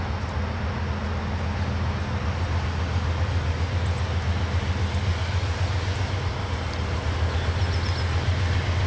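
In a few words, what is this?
locomotive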